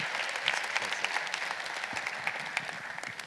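Audience applauding, a dense patter of hand claps that thins out and dies away near the end.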